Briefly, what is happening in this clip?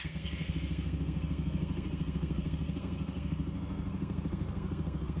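Suzuki Gixxer SF 155's single-cylinder engine being started: a few faint clicks.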